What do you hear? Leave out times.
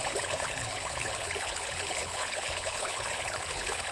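Steady running water, like a trickling stream, with no breaks. Beneath it a faint low hum shifts in pitch now and then.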